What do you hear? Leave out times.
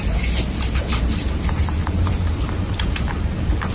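Baby guinea pig licking and chewing at the tip of a milk syringe: a scattered run of small wet clicks and smacks.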